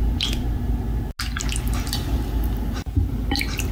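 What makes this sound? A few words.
ladle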